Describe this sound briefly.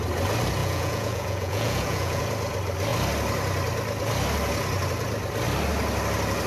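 Gardner 6HLW horizontal six-cylinder diesel engine running from cold at a steady idle.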